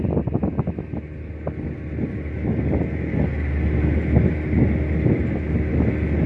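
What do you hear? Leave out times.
Speedboat outboard motor running steadily under way, a constant low drone, with gusty wind buffeting the microphone.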